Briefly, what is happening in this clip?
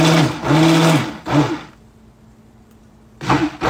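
Stick blender whirring in short on-off pulses as it mixes melted oils for lotion bars.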